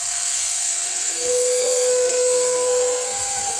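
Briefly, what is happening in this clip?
Pere Marquette 1225, a 2-8-4 Berkshire steam locomotive, hissing steadily as it vents steam.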